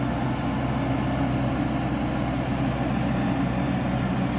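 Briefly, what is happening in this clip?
Heavy vehicle engine running steadily at close range: a truck hauling a Crown Sumo combine harvester as it drives up and comes in close.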